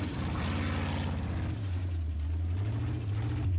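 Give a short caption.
Sand rail's engine running at close onboard range as it drives over rough desert dirt, its pitch rising and falling several times as the throttle is worked.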